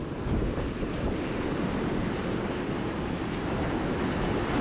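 Surf breaking and washing up over the shore, with wind noise on the microphone.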